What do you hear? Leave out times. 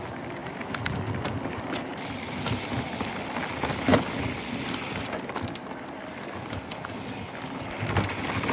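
Mountain bike riding down a dry dirt trail: tyres crunching over dirt and gravel and the bike rattling over bumps.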